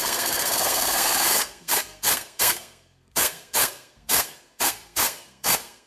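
Pneumatic wrench on an extension and 14 mm socket working at a stuck engine-block coolant drain plug to break it free. It makes one continuous run of about a second and a half, then a string of short trigger bursts, roughly two to three a second.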